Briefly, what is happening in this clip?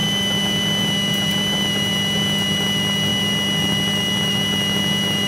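Steady low electrical hum with a thin, high, steady whine over it, as picked up on a rally car's in-car intercom audio feed.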